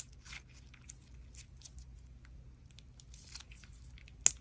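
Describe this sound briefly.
Clear slime mixed with lipstick being kneaded, squeezed and stretched by hand: irregular sticky crackling and small pops.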